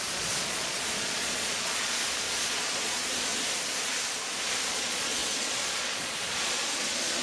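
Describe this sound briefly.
Pressure-washer wand spraying a high-pressure water rinse onto a truck trailer's rear doors.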